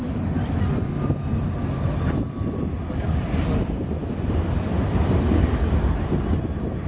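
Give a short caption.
Articulated low-floor tram running past along its track, a steady rumble with faint whining tones above it, over general street noise.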